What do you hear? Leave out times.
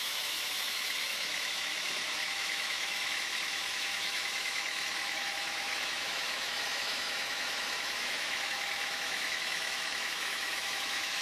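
Vertical band saw running and ripping lengthwise through a hard small-leaf acacia beam: a steady machine whine with a high ringing tone over the hiss of the cut.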